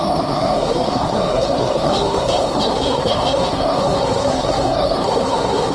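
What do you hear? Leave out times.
Steady background hubbub of a busy exhibition hall, an indistinct mix of crowd noise with no clear voice standing out.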